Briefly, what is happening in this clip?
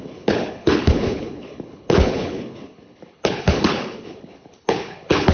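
Aerial firework shells bursting overhead.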